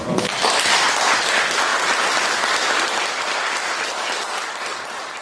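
Audience applauding at the end of a classical guitar performance, breaking out suddenly and slowly tapering off toward the end.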